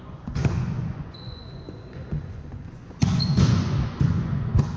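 Volleyball game on a hardwood gym court: sharp slaps of the ball being hit, about half a second in, around three seconds in and again near five seconds. A short high sneaker squeak on the floor comes between them, all echoing in the large hall.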